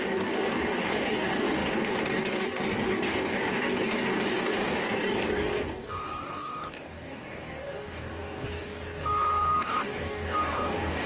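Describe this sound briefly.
Compact track loader's diesel engine running hard with a skid steer brush cutter spinning in cedar.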